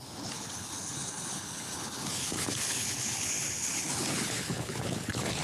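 Lit fuse of an Xplode Bees ground-lit flying firework burning with a hiss and scattered sharp crackles, growing louder from about halfway through. Near the end the firework's own spark charge catches with a louder hiss.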